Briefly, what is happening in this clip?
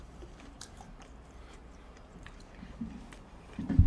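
Close-miked eating sounds of spaghetti squash with chicken and cheese being chewed, with faint clicks and a few short muffled mouth sounds.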